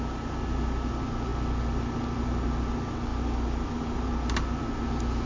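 Steady background hum and hiss from the recording microphone's signal chain, with a low drone, a faint thin high tone and one short click a little before the end.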